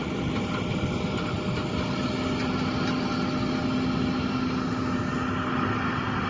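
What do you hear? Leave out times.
Diesel engine of a Case IH Quadtrac tracked tractor pulling a grain cart, running steadily as it drives past.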